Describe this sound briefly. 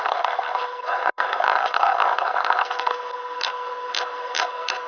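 Hands rolling dough into a log on a smooth worktop, with soft rubbing and small taps.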